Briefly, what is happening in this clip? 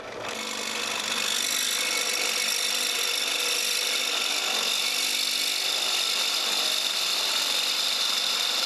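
Central Machinery 8-inch 5-speed bench drill press boring through steel square tubing, a steady high-pitched screech of the twist bit cutting metal over the running motor.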